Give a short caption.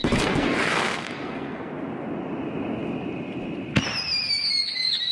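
Fox Fireworks Sonic 5-inch whistling canister shells firing one after another.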